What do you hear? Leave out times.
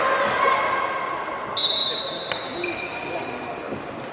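Indoor futsal play: children's shouts and calls echoing in a large sports hall, with the ball being kicked and bouncing on the wooden floor.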